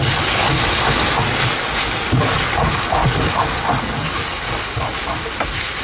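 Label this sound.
frying food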